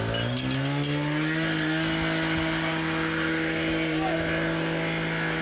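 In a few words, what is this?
engine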